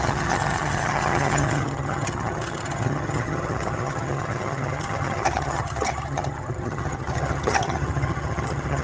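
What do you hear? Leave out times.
Motorcycle running while riding along a rough, muddy dirt track, with rumbling wind noise on the microphone and a few sharp knocks from the bumps.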